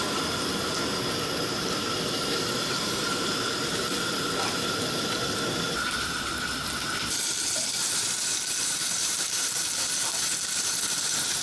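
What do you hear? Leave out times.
Butter sizzling as it melts and foams in a frying pan.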